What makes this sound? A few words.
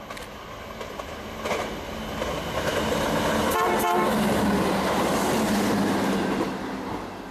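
diesel train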